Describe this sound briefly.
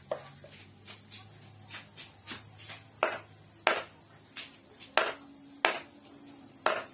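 Heavy cleaver chopping chicken offal on a thick round wooden chopping block.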